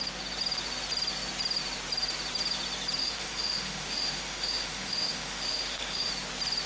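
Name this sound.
insect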